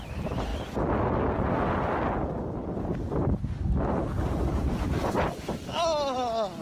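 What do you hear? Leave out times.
Wind buffeting the phone's microphone while snowboarding downhill, mixed with the rushing scrape of the board through snow.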